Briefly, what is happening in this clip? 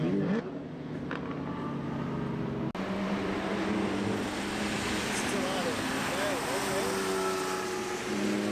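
Porsche Cayman GT4 flat-six engines running hard on track as the cars drive by. The pitch climbs and drops again and again through the gear changes.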